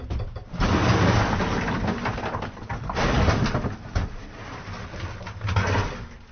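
Broken concrete rubble tipped out of a Jackson steel-tray wheelbarrow, sliding and clattering onto the plywood floor of an enclosed trailer. A long rush of rattling rock starts about a second in, followed by smaller clatters and knocks.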